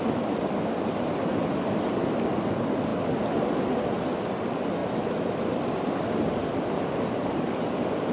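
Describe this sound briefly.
Fast-flowing river water rushing steadily, an even hiss that holds at one level.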